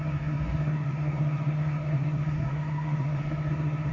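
Tractor diesel engine running steadily, heard from the driver's seat: a constant low hum with steady higher tones above it.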